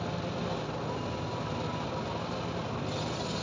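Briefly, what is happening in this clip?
Engine-driven homemade circular saw rig running steadily, its blade ripping a mahogany or teak plank lengthwise. The cutting rasp grows harsher in a few stretches, with a couple of sharp clicks.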